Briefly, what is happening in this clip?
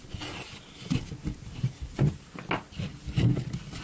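Braided rope rubbing and sliding over wooden poles as it is wrapped around them by hand, with irregular soft knocks from handling the poles.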